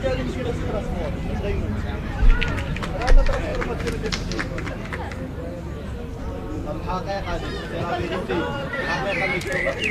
Perugia, Italia - guys chilling on the green grass
guys speaking, birds, traffic
[XY: smk-h8k -> fr2le]